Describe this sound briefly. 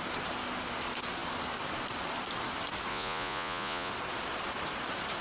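Steady rain, an even hiss scattered with short, sharp drop ticks.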